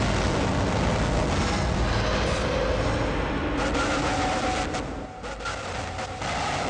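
Loud, dense rumbling noise that eases off and dips about five seconds in, with a few sharp clicks around then.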